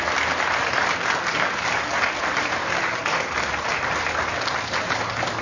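A crowd of people applauding, a dense, steady patter of many hands clapping.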